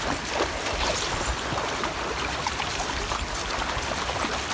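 Steady outdoor background noise, an even hiss with faint scattered soft ticks.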